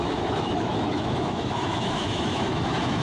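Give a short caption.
Concrete wall panels collapsing under a tipped-over concrete mixer truck.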